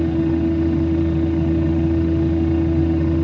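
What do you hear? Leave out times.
Steady cabin noise inside a Boeing 737-800: an unchanging drone with one clear, steady mid-pitched tone over it.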